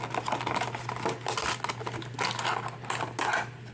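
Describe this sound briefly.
Clear plastic blister packaging of a boxed action figure crinkling and clicking as hands pull it apart and handle it. It is a quick, irregular run of sharp crackles and taps, over a faint steady hum.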